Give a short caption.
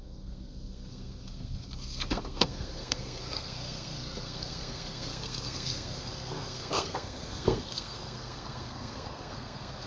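Steady low hum of a car, with a few sharp knocks scattered through it.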